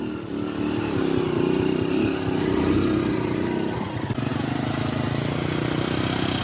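Small street motorcycle engines running at low revs as a bike rides off through mud. Near the end another motorcycle's engine grows louder as it comes closer.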